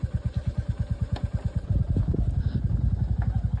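Royal Enfield single-cylinder motorcycle engine running on a rough gravel track, with an even, rapid exhaust beat that gets louder about halfway through.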